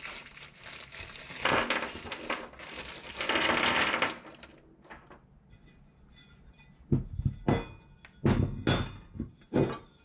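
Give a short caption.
Metal parts being handled and set down on a workbench: a string of clinks and knocks as cast-aluminium intake runners and small fittings are moved about.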